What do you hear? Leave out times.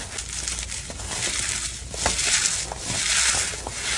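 Dry, powdery material being crushed.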